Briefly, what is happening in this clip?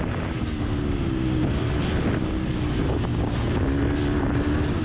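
Motocross bike's engine heard from on board, revving up through the throttle and dropping back again and again.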